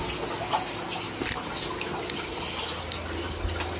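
A steady low hum with a few faint, short clicks and ticks scattered through it, in keeping with a handheld phone being moved in a quiet room.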